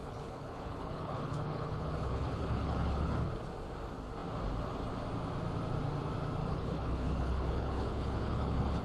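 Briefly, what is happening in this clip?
Tractor-trailer's diesel engine running under load while pulling full double trailers, a deep steady drone over road noise. The engine note drops off and picks up again a few times.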